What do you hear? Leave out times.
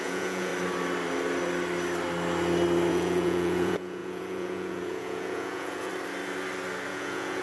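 Hoover Total Home Pet upright vacuum running steadily, its brushroll turning on a freshly fitted belt as it picks up cat litter from carpet.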